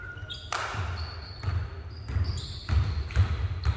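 Basketball bouncing on a hardwood gym floor: a run of irregular thuds about every half second, ringing in the hall, with short high sneaker squeaks in between.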